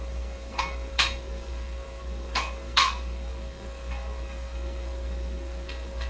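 Dumbbell clinking with each one-arm biceps curl: a pair of sharp metallic clicks about every 1.7 seconds, over a steady low hum.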